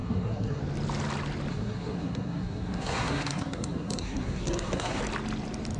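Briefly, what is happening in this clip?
Wind buffeting the microphone while a fishing rod and spinning reel are handled, with scattered sharp clicks.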